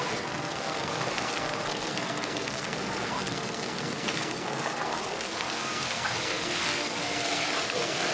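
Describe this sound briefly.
Ground-level fountain jets of a splash pad spraying and splattering onto wet pavement, a steady rushing hiss.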